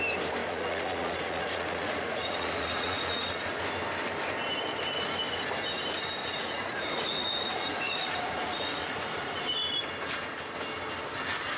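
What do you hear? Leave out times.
Algoma Central passenger train rolling past close by.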